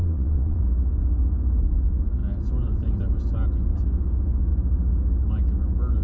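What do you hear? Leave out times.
Steady low engine and tyre rumble inside a moving vehicle's cabin while driving at city speed, with occasional faint clicks.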